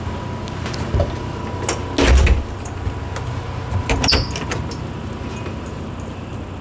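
An RV's wooden interior door being handled: a few light knocks, then a heavy thump about two seconds in, a rattle with a short high squeak around four seconds, and two small clicks near the end.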